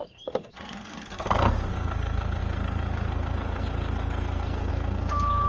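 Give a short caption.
A run of quick clicks.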